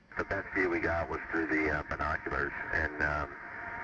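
A voice talking over a space-to-ground radio link, starting a moment in, with the narrow sound of a radio transmission.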